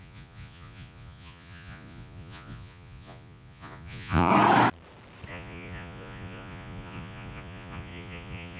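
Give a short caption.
A dog barking in loud short bursts.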